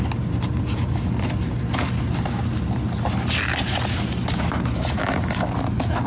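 A picture book's paper page being turned by hand: a short papery swish about three and a half seconds in, then a few light taps and a soft rustle, over a steady low hum.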